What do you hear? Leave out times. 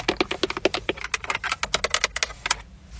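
Long fingernails tapping fast on a car's interior trim, a dense run of clicks that ends on the steering wheel.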